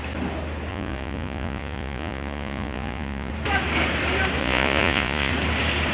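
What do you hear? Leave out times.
Fire hoses spraying water onto a burning building.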